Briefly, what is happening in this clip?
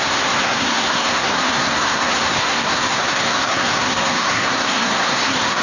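Small hillside stream rushing and splashing steadily as it cascades over a stepped bed of flat rocks.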